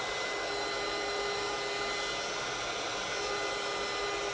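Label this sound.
heat gun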